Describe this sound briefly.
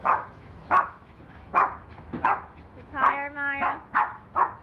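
Dogs barking.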